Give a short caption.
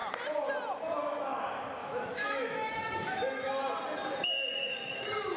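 Spectators and coaches calling out in an echoing school gym during a wrestling bout.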